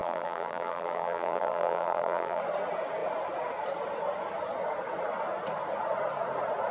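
Steady outdoor chorus of insects, an even continuous drone that holds the same level throughout.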